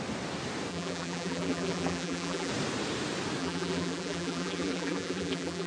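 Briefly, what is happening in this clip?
Ocean surf: a steady rush of breaking waves that swells and eases slowly.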